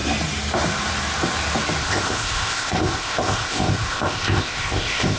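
Diced chicken, onions, tomatoes and peppers sizzling in a nonstick frying pan as a spatula stirs them, its strokes scraping and tapping against the pan at irregular moments. A low steady hum runs underneath.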